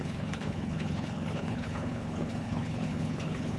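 A small engine running steadily at an even speed, with a few faint clicks.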